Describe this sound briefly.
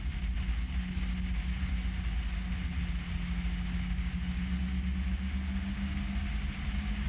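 Race car engine running at speed on a steady throttle, heard on board over wind and road noise; the engine note holds almost level throughout.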